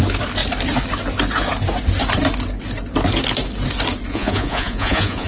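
Hands opening a cardboard box, folding back its flaps and handling the paper inside: irregular rustling and scraping with scattered light taps, the sharpest a little past halfway.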